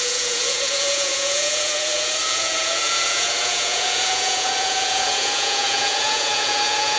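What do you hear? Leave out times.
Zip line trolley pulleys running down a steel cable.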